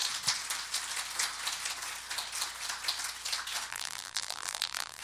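Audience applauding: a dense patter of many hands clapping that tapers off near the end.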